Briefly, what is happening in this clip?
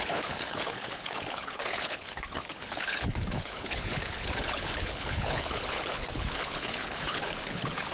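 Advancing front of blocky lava crackling and clinking continuously as the cooling crust breaks apart and chunks of rock shift and tumble.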